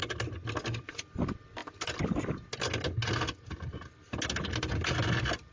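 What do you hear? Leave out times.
Irregular clicks, rattles and knocks of metal parts and hardware being handled while a soft-starter chassis is worked on and lifted about in its electrical enclosure.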